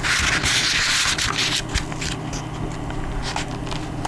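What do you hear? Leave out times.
Pages of a paperback book being handled and turned.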